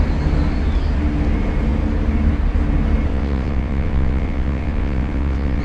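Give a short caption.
Steady low rumble of a distant engine, with a faint drone that holds one pitch for most of the time.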